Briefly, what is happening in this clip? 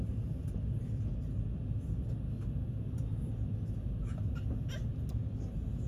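Steady low rumble of an airliner's cabin at the gate.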